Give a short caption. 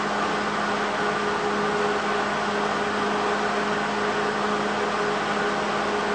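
Steady machine hum with an even hiss behind it, unchanging throughout.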